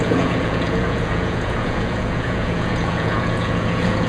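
Steady rush and trickle of circulating water with a low, even pump hum from a running reef aquarium system.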